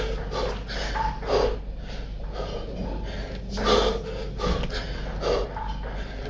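A man breathing hard from exertion in the middle of a kettlebell thruster set, with forceful breaths about once a second, some louder than others. A steady low hum runs underneath.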